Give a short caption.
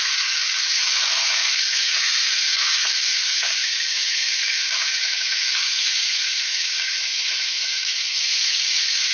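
Raw chicken pieces sizzling in hot oil with onion and garlic in a nonstick wok, a steady loud frying hiss. A plastic spatula stirs them, with a few short scraping clicks against the pan.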